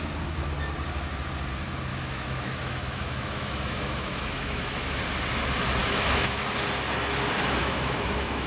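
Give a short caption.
Heavy diesel truck hauling an excavator on a lowboy trailer passing close by.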